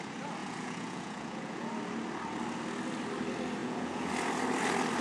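Racing kart engines buzzing steadily as the karts run around the circuit, growing louder and brighter about two-thirds of the way through.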